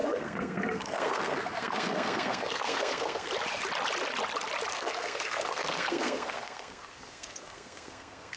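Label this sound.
wading water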